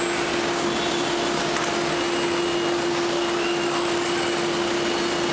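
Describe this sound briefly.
Steady running noise of factory machinery on a bottling and palletizing line: a constant hum under an even hiss that does not change as the robot arm moves.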